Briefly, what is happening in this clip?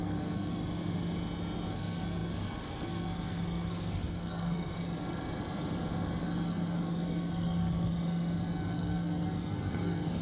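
Air-cooled screw chiller running: a steady mechanical hum with a low drone and a dense hiss of compressor and condenser fans.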